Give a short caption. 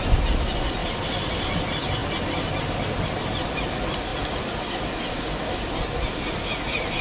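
Wind rumbling on the microphone, with small birds chirping over and over.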